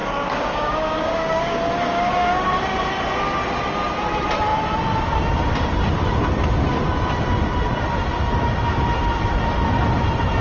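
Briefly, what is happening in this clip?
Electric bike motor whining under way.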